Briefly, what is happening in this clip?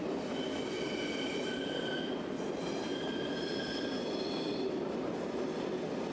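Passenger train of SBB coaches behind an Re 460 electric locomotive rolling out over station points, with a steady low rumble.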